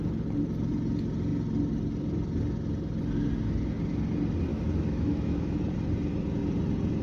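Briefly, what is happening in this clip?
An engine running steadily at an even pace, heard from inside a car cabin.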